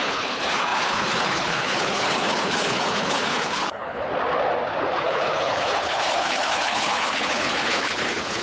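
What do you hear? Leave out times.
Blue Angels F/A-18 Hornet jets making low passes overhead: loud jet engine noise swelling and fading.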